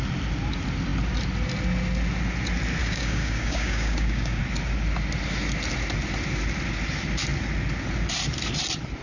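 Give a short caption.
A steady low rumble, like passing road traffic, with many sharp taps and knocks scattered through it.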